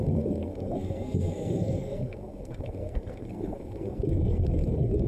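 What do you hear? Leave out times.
Muffled underwater bubbling and rumble picked up by a camera in its housing: a scuba diver's exhaled regulator bubbles, louder in two stretches with a quieter spell between them.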